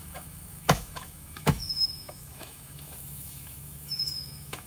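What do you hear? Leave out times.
Clamshell post hole digger being driven into soil, about ten sharp chunks at uneven intervals as the blades bite into the ground, with lighter scraping between strokes. A bird gives short, high chirps now and then.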